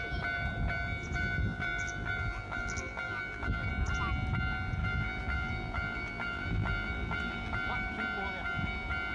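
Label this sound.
train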